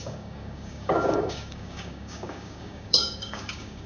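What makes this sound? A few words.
spray can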